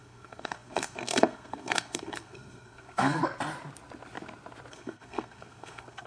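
Empty plastic bottle crinkling and crackling as a young puppy mouths and pushes it: a run of sharp crackles, a louder crunch about two and a half seconds in, then fainter crackles.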